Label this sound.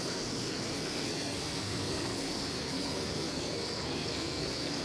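factory machinery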